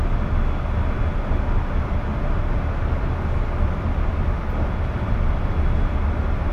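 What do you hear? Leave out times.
Running sound of a JR Central 373 series electric train's motor car (KuMoHa 373) cruising between stations, heard from inside the car. A steady rumble of wheels and running gear on the rails, heavy in the low end, with no clear change in speed.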